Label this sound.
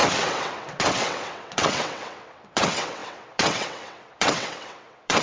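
shotgun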